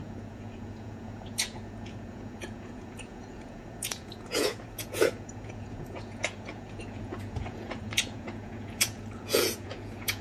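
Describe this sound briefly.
Close-up eating sounds.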